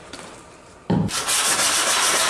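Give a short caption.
Steel cleaver blade rubbed back and forth by hand on sandpaper: a run of short cut-together passages of quick, even strokes.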